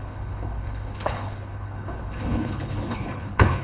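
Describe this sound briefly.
Kitchen dishes and utensils clinking and knocking as they are handled on the counter. It comes as several separate knocks.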